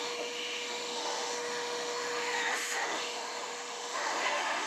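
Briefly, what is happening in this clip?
Vacuum cleaner running with a steady whine, its hose sucking packed dust and lint out of a refrigerator's clogged condenser coil.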